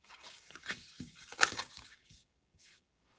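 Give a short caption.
Paper-and-card packaging of an Apple Milanese Loop watch band being pulled open and unfolded: tearing and rustling of paper in short scattered bursts, with a few light clicks and quiet gaps between.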